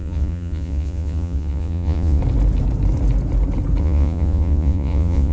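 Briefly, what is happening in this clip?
Steady low rumble of a vehicle driving on a gravel road, heard from inside the cabin: engine and tyre road noise.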